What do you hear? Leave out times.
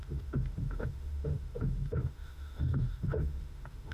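Choppy lake water slapping against the hull of a small open boat: irregular knocks and splashes of varying strength over a steady low rumble.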